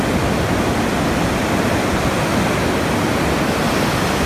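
Small waves breaking and washing up a sandy beach: a steady rush of surf.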